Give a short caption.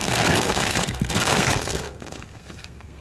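Clear plastic packaging bag crinkling and rustling as hands open it and pull out a plastic battery holder.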